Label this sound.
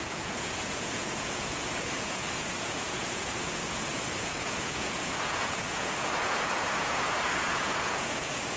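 freefall wind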